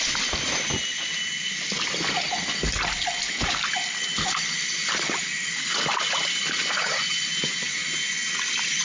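Footsteps of someone in rubber boots wading through a shallow stream, a run of irregular splashing steps from about two to seven seconds in, over a steady high-pitched drone typical of jungle insects.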